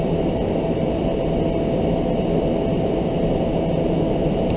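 Steady low hum and hiss of background noise, with faint scratches of a pen writing on paper.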